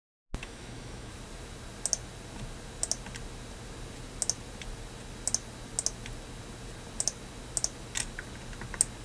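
Scattered clicks of a computer mouse and keyboard, about one a second and irregular, over a steady low hum and hiss. The sound cuts in suddenly under half a second in.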